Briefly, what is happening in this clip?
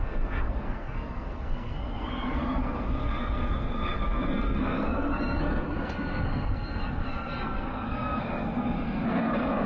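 Lockheed ER-2's single General Electric F118 turbofan on landing approach, gear down, flying low past.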